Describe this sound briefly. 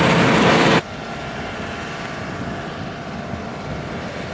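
John Deere R4045 self-propelled sprayer's diesel engine running as the machine drives past.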